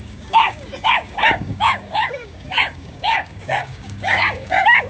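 Small dog barking over and over, about a dozen short, high barks at roughly two a second.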